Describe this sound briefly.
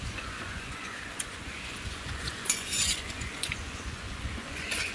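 Light kitchen handling noises over a faint hiss.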